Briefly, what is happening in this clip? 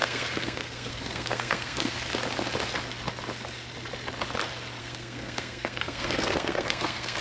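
Dry long-grain rice pouring from its bag into a plastic rice bin.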